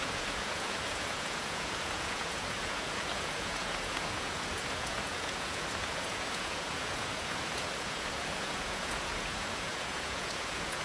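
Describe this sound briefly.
Medium tropical rain falling steadily on a thatched roof of dried leaves, a constant even hiss with many small drop taps scattered through it.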